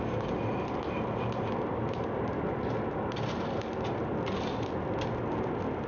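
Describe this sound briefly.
Coal forge fire burning under a forced-air blast.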